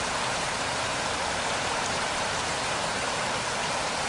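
Steady, even rush of falling water from a waterfall.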